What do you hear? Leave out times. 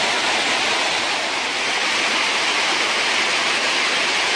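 The Krimml Waterfalls, the glacier-fed Krimmler Ache, falling in a steady, loud rush of white water and spray, dipping briefly in level a few times.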